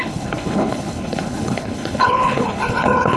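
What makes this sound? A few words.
voice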